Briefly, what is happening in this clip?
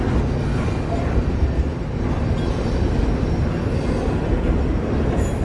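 Double-stack intermodal container cars rolling past on steel rails: a steady, loud rumble of wheels on track that dips briefly several times as the cars go by.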